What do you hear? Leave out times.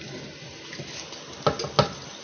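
Metal pots and a spoon knocking and clattering, with wet sloshing, as a seafood boil in butter sauce is moved into a bigger pot. The clatter comes in scattered knocks.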